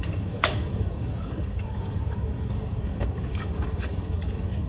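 Insects trilling steadily at a high pitch over a low rumble, with one sharp click about half a second in and a few faint ticks later.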